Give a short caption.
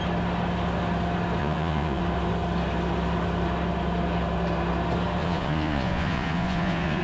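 A John Deere tractor's diesel engine running steadily under load while pulling a rotary hay tedder.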